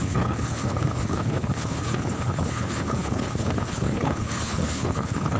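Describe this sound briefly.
Motorcycle tricycle engine running steadily while riding along a road, with wind buffeting the microphone.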